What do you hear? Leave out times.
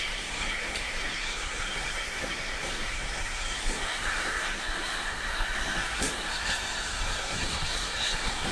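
Electric beard trimmer buzzing steadily as it is run over facial stubble, with scattered small clicks as the blade moves on the skin.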